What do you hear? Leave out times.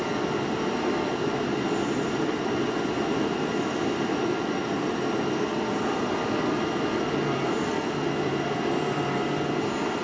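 DCZ70 flatbed oscillating-knife cutting machine running: a steady whirring like a vacuum blower, with a low hum that switches on and off in short stretches as the machine works.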